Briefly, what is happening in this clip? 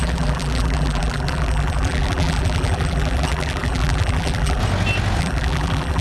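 Tractor engine running steadily at a constant speed, a low even hum.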